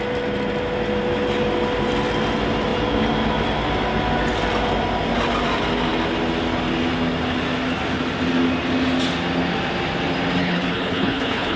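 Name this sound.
diesel locomotive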